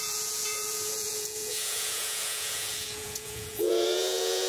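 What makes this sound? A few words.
steam locomotive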